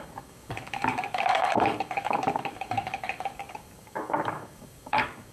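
Backgammon dice rattling fast in a cup for about three seconds, with a sharp clack as they land on the board, then three separate clicks of checkers being set down on the board.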